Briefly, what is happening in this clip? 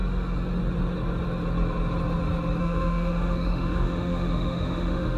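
Aprilia Tuono motorcycle engine running on the move at a steady throttle.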